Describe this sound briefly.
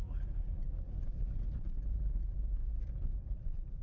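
Car driving on town streets heard from inside the cabin: a loud, steady low rumble of engine and road noise.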